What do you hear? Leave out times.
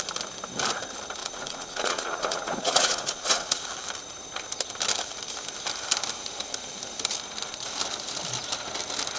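Plastic window tint film being handled and pressed onto wet glass.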